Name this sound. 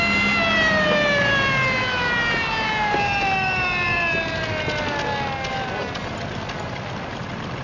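siren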